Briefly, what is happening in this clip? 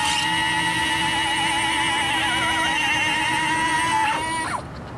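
Electric retractable landing gear of an FMS P-51D Mustang 1450 mm RC model retracting.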